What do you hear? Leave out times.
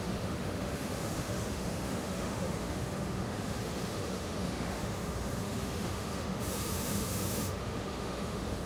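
Factory floor in heavy activity.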